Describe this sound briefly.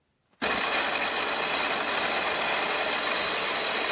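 Milling machine cutting a hole into an aluminium block with an end mill.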